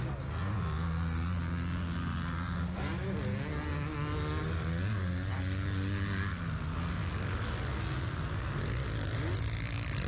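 Motocross dirt bike engine under race throttle, its pitch rising and falling repeatedly as it revs up and down through the gears.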